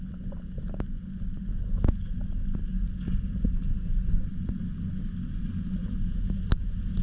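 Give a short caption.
Underwater sound through a waterproof camera housing.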